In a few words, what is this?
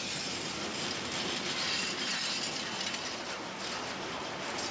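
freight train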